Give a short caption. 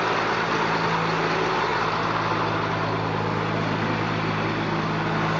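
Caterpillar diesel engine of a 2001 Peterbilt 330 pickup running, its note rising a few times as it is revved and otherwise running steadily.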